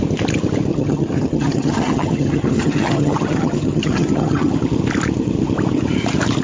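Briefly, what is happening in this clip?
Wind rumbling and buffeting on the microphone, with scattered short splashes of feet wading through shallow water.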